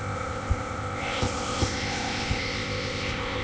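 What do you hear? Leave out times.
Air compressor running with a steady hum while an engine cleaning gun sprays a soapy-water mist into a car's AC ducting.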